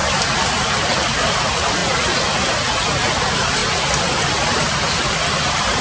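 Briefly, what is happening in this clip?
Steady rain falling on foliage.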